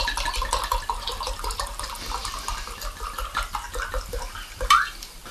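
Wine being poured from a glass bottle into a glass, a continuous gurgling splash of liquid.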